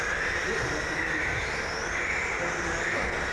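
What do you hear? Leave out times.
Several 1:10 electric RC touring cars with 17.5-turn brushless motors racing together.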